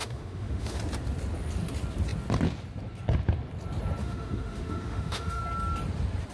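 Aerial firework shells bursting overhead: a handful of separate booms a second or more apart, the loudest near the end, over a steady low rumble.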